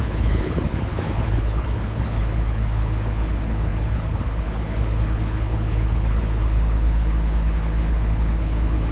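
Passenger boat's engine running at a steady cruising speed, heard from inside the cabin as a loud, even low drone with a steady hum.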